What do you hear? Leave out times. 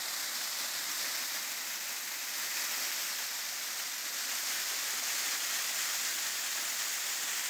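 Small waterfall: water pouring steadily over rocks and splashing down in an even rush.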